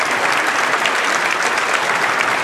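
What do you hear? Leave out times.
Concert audience applauding after an orchestral piece ends.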